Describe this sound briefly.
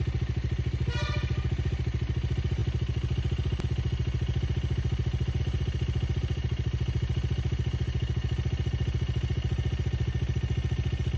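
A vehicle engine idling steadily nearby: an even low rumble.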